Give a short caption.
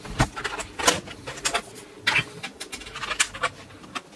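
Fingers handling the underside of an HP ZBook 17 G4 laptop.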